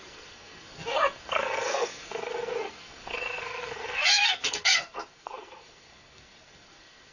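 Kitten and puppy crying out as they play-fight: a few drawn-out, pitched cries starting about a second in, then a burst of louder, quick, swooping cries a little after the middle that fades out.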